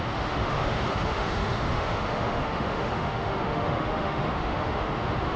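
Steady roar of large ocean waves breaking.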